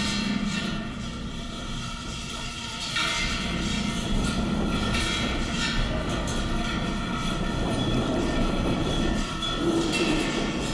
fence wires near Silbury Hill and Long Barrow
contact mics on fence wire catching wind and grass sounds